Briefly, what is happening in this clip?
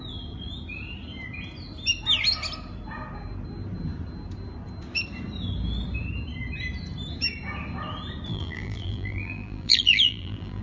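Oriental magpie-robin (kacer) singing.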